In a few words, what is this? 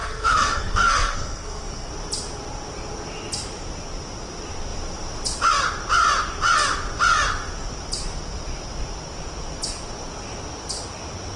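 crow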